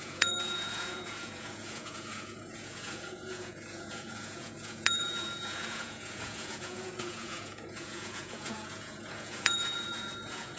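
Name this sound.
food preparation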